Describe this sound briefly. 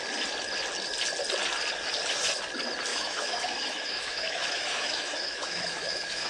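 Elephants drinking and splashing at a waterhole: uneven surges of gushing water over a steady hiss and a thin high whine.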